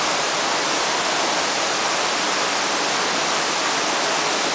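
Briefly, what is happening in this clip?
Fast river current rushing steadily, an even hiss of moving water.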